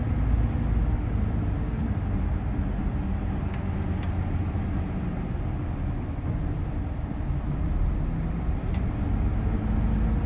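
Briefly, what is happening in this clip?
Hino Blue Ribbon City Hybrid city bus (BJG-HU8JLFP) driving: a steady engine and drive note under road noise.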